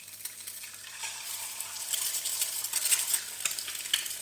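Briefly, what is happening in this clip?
An egg dropped into very hot, smoking oil in a frying pan.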